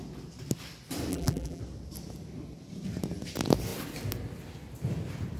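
Footsteps walking along a cave path, with a few sharp knocks or scuffs among them; the loudest comes about three and a half seconds in.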